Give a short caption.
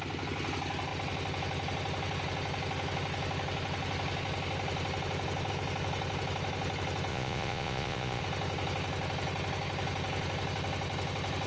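Inda 28 PK diesel engine of an assembled diesel generator set running steadily at constant speed with a knocking diesel beat, turning an ADK 22.5 kVA generator.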